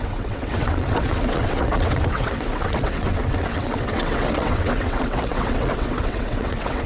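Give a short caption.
Steady rumble of a mountain bike ride on a dirt track, heard from a camera on the rider: wind buffeting the microphone over the tyres and rattles of the bike, with a few faint clicks.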